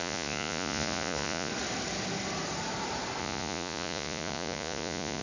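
Steady background noise of a large indoor shopping mall, with faint distant voices now and then.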